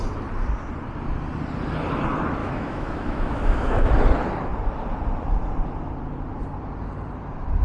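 Cars driving past on the road, their tyre and engine noise swelling twice, loudest about three and a half seconds in.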